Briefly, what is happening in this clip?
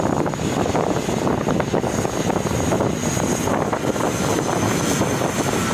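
A low-flying aircraft passing overhead.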